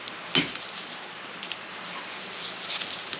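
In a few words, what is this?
screwdriver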